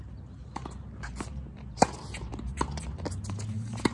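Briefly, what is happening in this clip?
Tennis rally on a hard court: a series of sharp pops as rackets strike the ball and it bounces.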